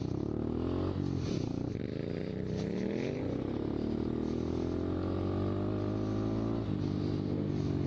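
Motorcycle engine pulling hard: its pitch climbs, drops at a gear change about a second in, climbs again until about three and a half seconds in, then holds steady at cruising speed, with another shift near the end.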